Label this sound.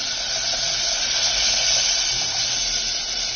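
frying sizzle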